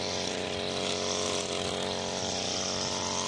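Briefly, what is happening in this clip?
Echo gas string trimmer's two-stroke engine running at high speed, its pitch wavering up and down as the throttle is worked while the line cuts through long grass.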